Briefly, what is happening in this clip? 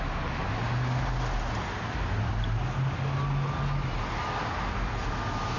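Steady road traffic: cars passing through an intersection, engine and tyre noise.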